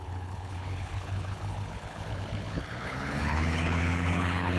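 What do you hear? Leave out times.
Paramotor engines running with the propellers turning, mostly at a steady idle.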